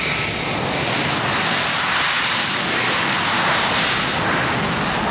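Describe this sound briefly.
F-35 fighter jet's afterburning F135 turbofan on a takeoff run.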